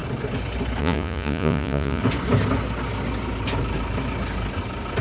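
Vehicle engine running steadily, heard from inside the cab as the vehicle turns and moves along a rough track, with a few faint clicks.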